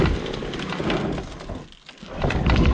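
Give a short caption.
Water sloshing around a canoe in shallow water, with knocks against the hull.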